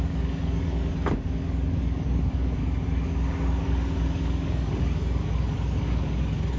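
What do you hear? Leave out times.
Small diesel engine of a semi truck's auxiliary power unit (APU) running steadily, a loud, even low throb with a hum above it, keeping the sleeper cab cooled or heated without idling the truck's main engine.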